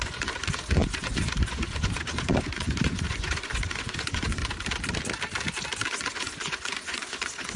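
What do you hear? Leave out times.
Several goat kids sucking at once on the soft rubber nipples of a bucket calf feeder: a dense, rapid, continuous patter of sucking and slurping clicks.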